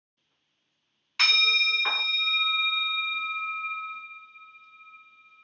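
A bell struck twice in quick succession, its clear tone ringing on and slowly dying away. It is the bell rung as the priest enters to begin Mass.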